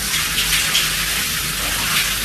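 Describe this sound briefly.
Shower running: a steady spray of water splashing onto a person and the tiles and glass of a shower cubicle.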